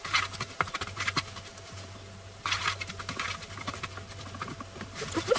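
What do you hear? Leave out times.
Wooden spatula stirring dried anchovies coated in chili-paste seasoning in a frying pan: faint, irregular scraping and rustling of the dry fish against the pan.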